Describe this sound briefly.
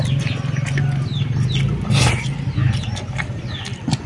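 Village yard ambience: small birds chirp over and over in short falling notes, and a hen clucks now and then.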